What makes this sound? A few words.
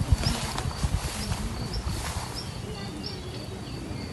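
cricket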